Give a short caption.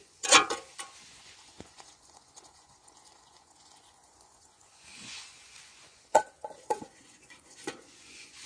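Camping cook pot and its metal lid being handled.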